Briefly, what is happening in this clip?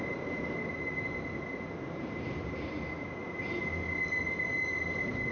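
R143 subway train running, heard from inside the car: its wheels give a steady high-pitched squeal over the rolling rumble.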